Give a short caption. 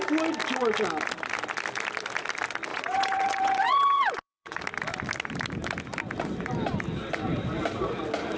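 Crowd applauding and cheering, with dense hand clapping and shouting voices.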